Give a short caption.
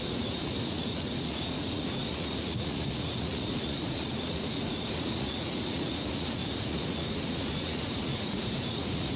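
Steady, loud factory machinery noise with a constant high hiss over it.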